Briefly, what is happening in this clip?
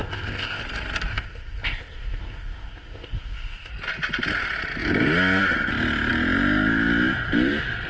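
Two-stroke dirt bike engine revving hard, its pitch swinging up and down repeatedly under load.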